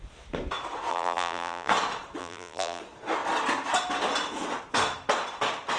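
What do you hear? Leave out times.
A metal ladder being hauled and handled on a concrete floor: a run of irregular clanks and knocks with scraping in between.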